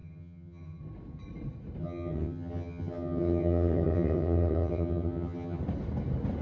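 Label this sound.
train horn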